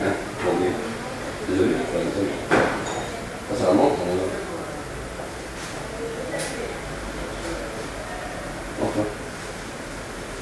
Lyon, Rue Hippolyte Flandrin, Aux Armes de Savoie, minidisc recording from 1999.